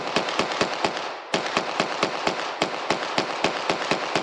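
IWI Uzi Pro 9mm pistol fired rapidly in semi-automatic, about seven shots a second, in two strings with a short pause about a second in.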